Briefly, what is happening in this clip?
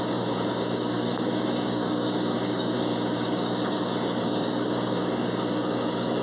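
Steady low electric hum of a reef aquarium's pumps.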